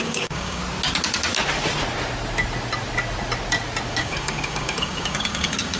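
Plastic spoon stirring drinks in glass tumblers and ticking against the glass: a quick run of clicks about a second in, then lighter scattered ticks with a faint ring from the glass.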